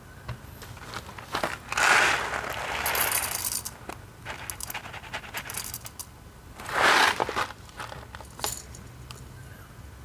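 Foil coffee bag crinkling in two bursts as it is handled and whole coffee beans are poured out to be weighed, with a few sharp clicks of single beans.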